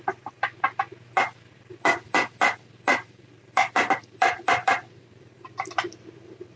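Very young kittens mewing and squeaking in a quick run of short, shrill cries, loudest in the middle, over a steady low electrical hum.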